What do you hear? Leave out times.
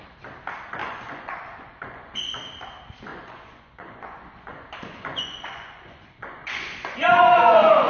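Table tennis rally.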